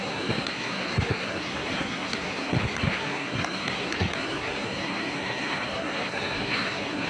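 Steady rushing of river water, with a few short low bumps about a second and three seconds in.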